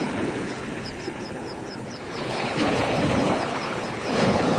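Surf washing over sand, with a small bird chirping rapidly and high, about five chirps a second, through the first half.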